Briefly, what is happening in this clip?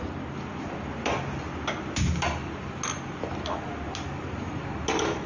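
Aluminium pressure cooker clanking as it is handled: about twenty sharp, irregular metal knocks and clinks as it is set on a gas stove's grate and its lid is fitted and closed.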